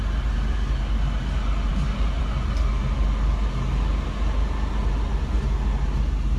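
Car engine idling, a steady low rumble heard from inside the car.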